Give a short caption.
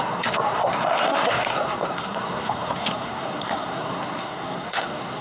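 Shallow brook water trickling and sloshing around a hand trowel as it scrapes out debris from under pipes in the stream, with scattered small clicks and splashes. The trapped water is draining through as the blockage is cleared.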